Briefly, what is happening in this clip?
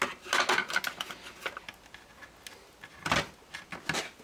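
Plastic clicks and knocks from handling a portable RCD as its white socket faceplate is worked loose from the orange plastic housing.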